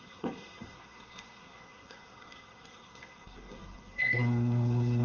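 A couple of light clicks, then about four seconds in a Piccolo microwave oven beeps once as its start button is pressed and starts running with a steady hum.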